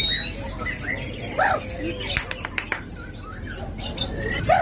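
Several caged songbirds chirping and whistling at once, short overlapping calls with a rising whistle near the start, two arching calls about one and a half and four and a half seconds in, and a few sharp clicks.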